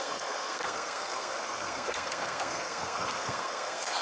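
A few sharp metal clicks and taps, the loudest just after the start, as the bent steel lifter claws on a Kubota ER470 combine's reaper are worked straight by hand. They sound over a steady background noise.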